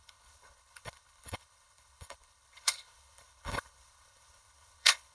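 Ilex No. 5 Universal Synchro leaf shutter firing with two sharp clicks about two seconds apart. Fainter ticks come between them as the shutter is cocked.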